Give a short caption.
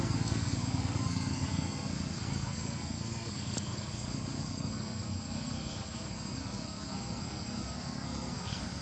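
Steady high-pitched drone of insects.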